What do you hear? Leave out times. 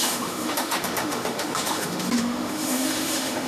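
Rice being washed by hand in water in a metal bowl: soft swishing and small splashes, with a few sharp clicks against the bowl.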